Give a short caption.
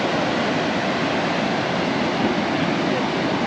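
Steady rush of breaking surf, an even, unbroken noise.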